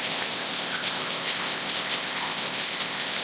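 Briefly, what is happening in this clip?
Heavy rain pouring down steadily on a lawn and concrete path: a dense, even hiss with a fine patter of drops.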